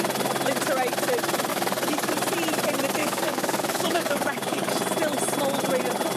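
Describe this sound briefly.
Helicopter running steadily, heard from inside the cabin, with a muffled voice speaking over the engine and rotor noise.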